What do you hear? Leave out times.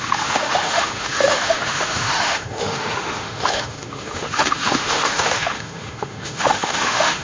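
A soaked, gritty block being crumbled by hand, wet grit and small clumps pattering and trickling into a tub of water in repeated surges.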